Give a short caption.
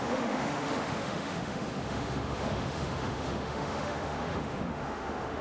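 Gusty storm wind buffeting the microphone, a steady rushing noise.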